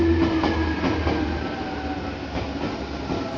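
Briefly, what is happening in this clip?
Seibu 2000 series electric train passing over a level crossing.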